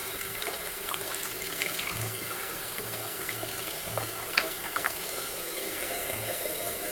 Ascolto il tuo cuore, città. I listen to your heart, city. Several chapters **SCROLL DOWN FOR ALL RECORDINGS** - Evening walk with plastic waste in the time of COVID19 Soundwalk
Tuesday March 17 2020. Walking in San Salvario district in the evening, including discard of plastic waste, one week after emergency disposition due to the epidemic of COVID19.
Start at 8:55 p.m. end at 9:01 p.m. duration of recording 26'16''
The entire path is associated with a synchronized GPS track recorded in the (kml, gpx, kmz) files downloadable here:
Torino, Piemonte, Italia, 17 March 2020, 20:55